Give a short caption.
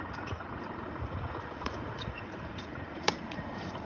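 Tennis rally: sharp pops of rackets striking the ball and the ball bouncing on the hard court.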